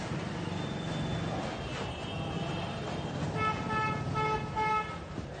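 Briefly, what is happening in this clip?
Busy street ambience with a steady low rumble of motor-vehicle engines.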